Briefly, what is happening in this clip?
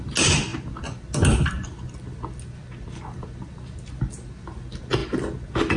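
Metal spoon and fork clinking and scraping against a ceramic soup bowl in irregular, sharp clinks, with quieter eating noises between.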